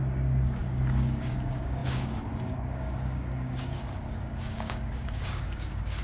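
Footsteps crunching over dead leaves and debris, a handful of separate scuffs and crackles from about two seconds in, over a steady low rumble.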